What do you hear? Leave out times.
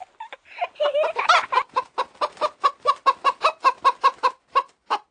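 A hen clucking.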